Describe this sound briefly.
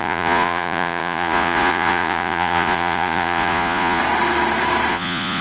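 Kubota L5018 tractor's diesel engine running steadily as it pulls a rotary tiller.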